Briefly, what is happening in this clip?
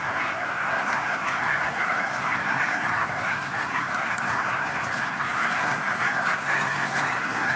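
A flock of many geese honking at once, a dense, steady chorus of overlapping calls.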